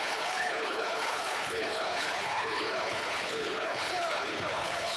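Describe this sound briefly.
Live basketball game in an arena: a ball dribbling on the hardwood court amid the steady chatter and shouts of the crowd, echoing in the large hall.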